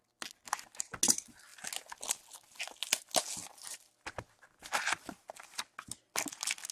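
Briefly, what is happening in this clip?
Cardboard box of Upper Deck Ice hockey cards torn open and its shiny card packs ripped open and handled.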